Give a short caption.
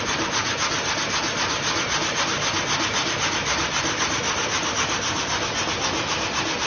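A sawmill's horizontal log saw cutting lengthwise through a large tree trunk: a steady, unbroken rasp of the blade through the wood.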